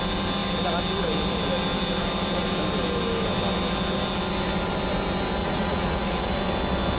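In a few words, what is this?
drone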